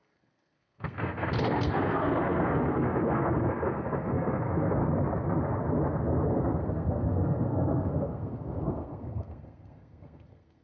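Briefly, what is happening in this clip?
A close thunderclap.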